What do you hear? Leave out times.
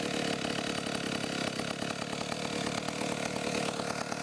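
Pioneer two-stroke chainsaw idling steadily.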